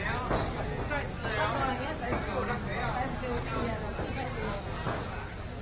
Ln., Zhongzheng Rd., Longtan Dist. - traditional market
Walking in the market, Traffic sound